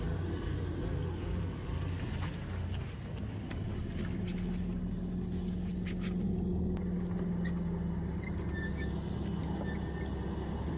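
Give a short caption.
Fishing boat's engine-driven net winch running steadily as the net is hauled aboard, its pitch sagging a little under the load.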